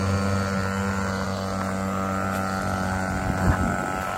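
Small combustion engine of a radio-controlled model airplane running steadily at a low, even speed, with a brief knock about three and a half seconds in.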